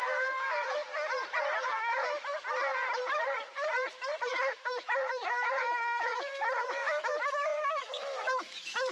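A pack of Porcelaine hounds baying together, many voices overlapping almost without a break. This is the hounds giving tongue as they run the scent of a wild boar.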